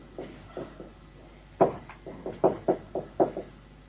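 Felt-tip marker writing on a whiteboard: a quiet run of short strokes and taps, faint at first and coming quicker and more distinct from about one and a half seconds in.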